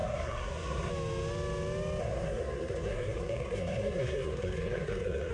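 Four brushless motors (T-Motor F40 Pro II, 1600 kV) of a 230 mm FPV quadcopter whining through 6-inch three-blade props, several slightly different pitches together, heard from a camera on the quad itself. The pitch rises briefly at the start, drops about half a second in, holds fairly steady, then dips and climbs again near the end, over a steady low rumble.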